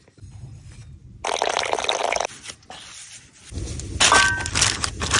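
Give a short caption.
A run of food-preparation sounds: sharp knife taps and chops on a wooden cutting board, with longer stretches of scraping and tearing between them.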